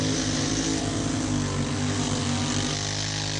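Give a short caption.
ATV engine revving hard as the quad pushes through deep mud.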